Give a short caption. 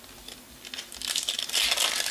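Foil trading-card pack wrappers crinkling and tearing open by hand, in three bursts, with softer handling of the wrapper and the cards between them.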